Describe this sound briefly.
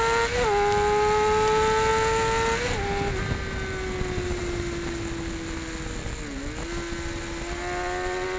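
Sport motorcycle engine heard from a camera mounted on the bike, ridden hard on a race track, with steady wind rush.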